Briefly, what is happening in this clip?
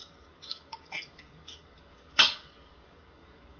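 Handling of a small plastic pill bottle: a quick run of light clicks and rattles.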